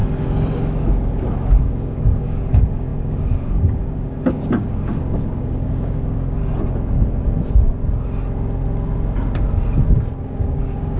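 Steady drone of a fishing boat's engine running, with scattered short knocks and clicks.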